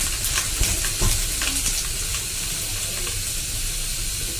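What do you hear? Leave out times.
Cumin seeds and sliced garlic sizzling in hot oil in an aluminium kadai, with fine crackles and pops over a steady hiss.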